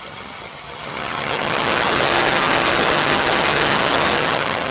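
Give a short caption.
Rushing white water of the Storforsen rapids on the Pite River.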